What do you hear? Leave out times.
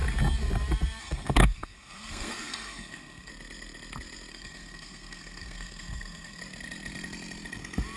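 Top-handle chainsaw running at low speed, with a few heavy knocks from handling.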